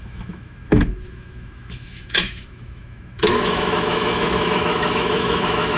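A couple of sharp knocks and clicks. About three seconds in, an electric stand mixer switches on and runs with a steady motor hum, creaming butter and powdered sugar.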